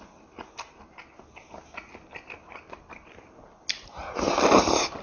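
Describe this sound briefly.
Close-miked eating sounds.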